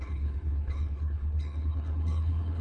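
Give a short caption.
Approaching diesel freight locomotives running with a steady low rumble, their air horn sounding a chord in a long blast, a short one and another long one.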